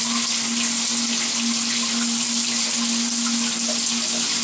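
Shower running: a steady hiss of water spraying down onto a person. A steady low hum runs underneath.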